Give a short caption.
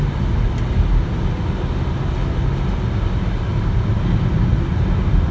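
Cabin sound of a BMW X7 under way and gaining speed: a steady low road and engine rumble.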